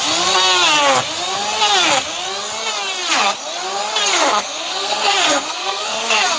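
Electric hand planer starting up and shaving an overgrown draft horse hoof, its motor pitch rising and falling about once a second as each pass bites into the hoof wall.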